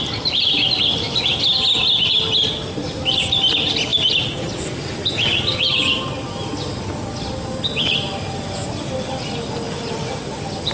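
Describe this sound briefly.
Outdoor ambience of birds chirping.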